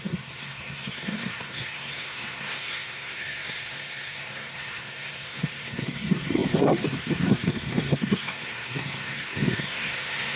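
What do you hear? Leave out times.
Radio-controlled drift cars running on asphalt: a steady high whine and hiss of small motors and sliding tyres.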